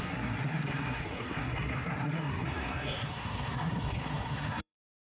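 Rumbling traffic noise at a railway level crossing: a passing passenger train and many motorcycle engines running. It cuts off abruptly to silence near the end.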